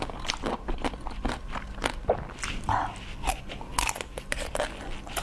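Close-miked biting, crunching and chewing of frozen blue treats bitten off a wooden skewer, with many quick crackly crunches.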